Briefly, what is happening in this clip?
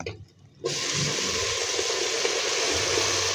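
Chopped mustard greens hitting hot ghee in a pressure cooker.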